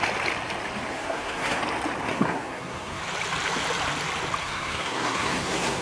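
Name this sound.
waves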